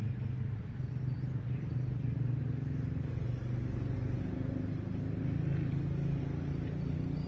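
An engine running steadily at an even speed, a continuous low drone with no change in pitch.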